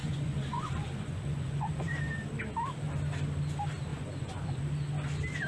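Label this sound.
puppies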